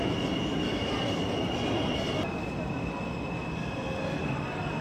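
Subway train noise in the station: a steady, loud din with a thin high whine over it that drops slightly in pitch about halfway through.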